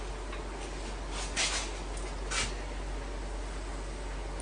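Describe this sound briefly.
Light clicks and rustles of hands working a feeler gauge and tools around a stopped diesel engine's valve rocker arms while the valve lash is set.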